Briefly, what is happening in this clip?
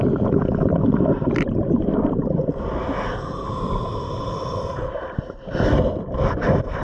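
A diver breathing through a regulator underwater.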